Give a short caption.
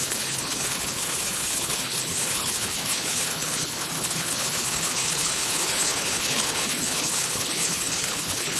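Robotic arc-welding torches welding heavy steel plate: a steady hiss of the welding arcs over a low machine hum.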